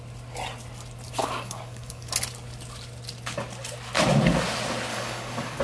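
A Labrador retriever leaps into a swimming pool: a sudden heavy splash about three and a half seconds in, with water sloshing that fades over a second or so. Before it, a few short dog sounds.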